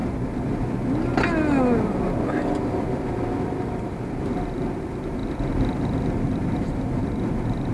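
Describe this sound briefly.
Steady tyre and engine noise inside a moving car's cabin.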